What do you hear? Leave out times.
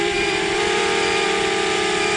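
Four T-Motor 1806 2300Kv brushless motors spinning 5x4.5 propellers on a ZMR250 FPV racing quadcopter, heard through the onboard camera. A steady high whine that rises and dips a little with throttle.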